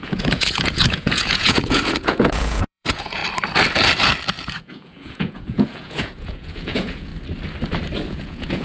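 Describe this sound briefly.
Wheelbarrow loaded with snow being pushed over frozen, icy ground.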